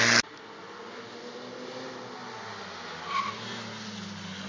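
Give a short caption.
Rally cars accelerating hard past on the stage, engines revving up through the gears with repeated rising pitches and drops at each shift. One pass ends in an abrupt cut, and the next car revs up and down as it works through a bend.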